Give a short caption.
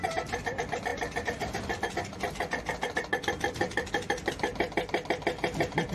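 Airsoft electric gun firing on full auto in one long continuous stream: a rapid, even mechanical clatter of the gearbox cycling shot after shot.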